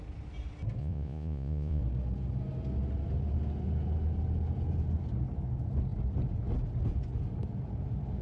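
Car driving on the road, heard from inside the cabin: a steady low engine and road rumble that grows louder about half a second in, with a faint engine note rising slowly as the car picks up speed.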